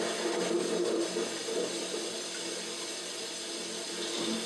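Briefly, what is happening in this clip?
Paludarium rain system running: water from an overhead rain bar falling onto the plants and the water below in a steady hiss.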